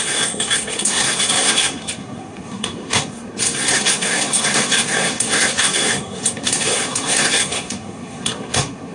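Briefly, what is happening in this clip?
Monroe LN160X stepped-drum mechanical calculator being hand-cranked through a division by repeated subtraction.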